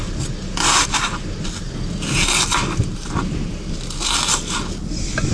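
Kitchen knife dicing a red onion on a plastic chopping board: irregular runs of crisp cuts, the blade tapping the board. A couple of dull knocks near the end.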